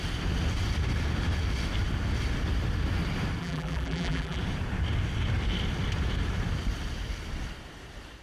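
Wind buffeting the microphone over the rush and splash of water along the hull of a Mirror dinghy sailing fast in a fresh breeze, easing off near the end.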